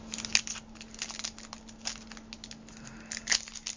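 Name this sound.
card pack wrapper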